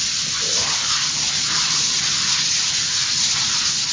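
Chalkboard eraser rubbing across a blackboard in repeated scrubbing strokes, a dry hiss of felt on slate.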